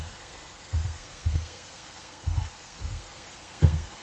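Keystrokes on a computer keyboard as a word is typed: six short, dull thuds at uneven gaps of about half a second to a second, the last a sharper click.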